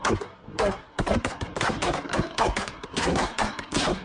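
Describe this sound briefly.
Fireworks firing at close range from racks of tubes on the ground.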